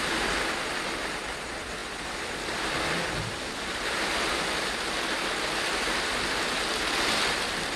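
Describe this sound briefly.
Heavy tropical rain beating on the car's roof and windscreen.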